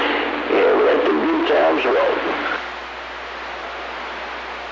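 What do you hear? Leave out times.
CB radio speaker carrying a weak incoming transmission: a distant station's voice deep in static, in two stretches, hardly readable.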